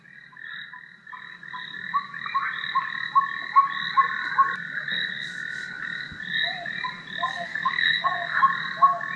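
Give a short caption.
Built-in frog-chorus nature sound of an aurora ceiling projector, played through its small speaker.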